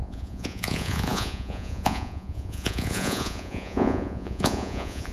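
Long knife cutting through the flesh of a bluefin tuna along its backbone, with sharp clicks and knocks about a second apart as the blade and fish are worked on the board.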